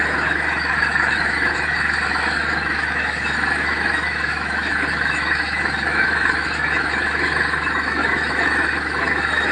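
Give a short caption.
Borewell drilling rig running steadily, a constant heavy machine hum with a rushing hiss, as water gushes and splashes out of the bore: the well has struck a strong flow of water.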